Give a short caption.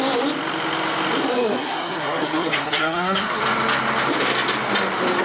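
Dresser wheel loader's diesel engine running loud as the raised bucket is tipped forward, its note shifting a few times.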